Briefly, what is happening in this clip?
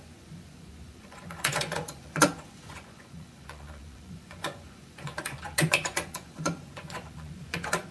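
Keys clicking on a Commodore Plus/4's keyboard, typed in short runs with pauses between.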